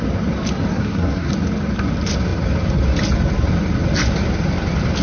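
Water poured from a bucket splashing onto a concrete slab, with a few short ticks, over a steady low rumble.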